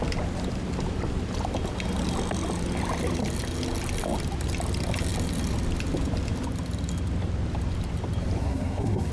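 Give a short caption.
Water moving around a fishing kayak's hull: a steady low rumble with scattered light clicks and knocks.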